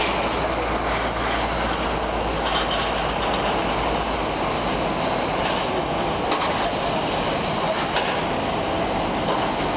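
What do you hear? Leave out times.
Steady loud roar of jet aircraft noise with a faint high turbine whine.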